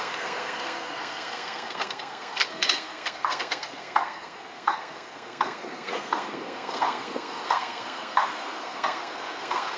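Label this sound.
reversing alarm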